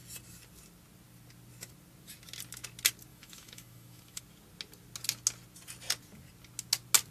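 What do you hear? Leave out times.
Plastic and die-cast metal parts of a Gundam action figure clicking and snapping as they are moved and folded by hand during a transformation.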